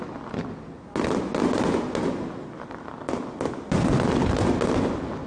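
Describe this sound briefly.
Aerial fireworks shells bursting in the finale of a display.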